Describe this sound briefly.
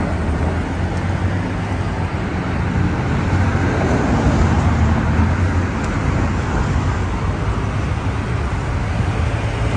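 Road traffic: cars going by, a steady low rumble of engines and tyres.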